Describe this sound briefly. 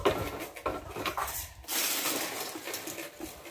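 Metal objects clattering and clinking as they are handled.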